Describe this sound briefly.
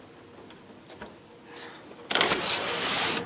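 Storm rain and wind heard at a window screen.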